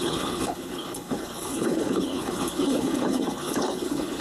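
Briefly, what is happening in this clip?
Stick welding arc crackling as nuts are welded onto a steel pipe, over a steady low hum.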